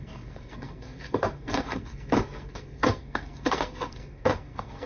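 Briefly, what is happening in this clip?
Cardboard boxes of 2019 Bowman Sterling trading cards being handled: the mini boxes are taken out and stacked on a table. Irregular knocks and taps throughout.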